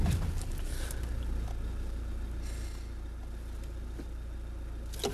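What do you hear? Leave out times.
Car interior road and engine rumble while driving.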